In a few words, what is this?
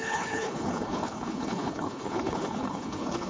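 mine train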